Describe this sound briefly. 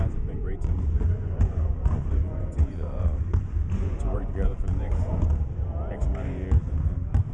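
Basketballs bouncing on a gym's hardwood court: a steady run of irregular dull thumps and sharper knocks, with background voices.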